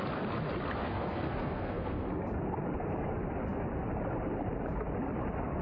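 A loud, steady rushing, rumbling noise soundscape played as a temporal-entrainment demonstration: a track slowed down with its tone lowered to give a sense of slowing down. About two and a half seconds in, its upper range drops lower.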